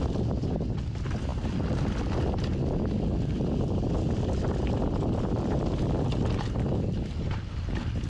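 Wind buffeting the camera microphone over the steady rolling rumble of a mountain bike on a dry, leaf-covered dirt trail, with frequent small clicks and crackles from tyres on leaves and twigs and rattles from the bike.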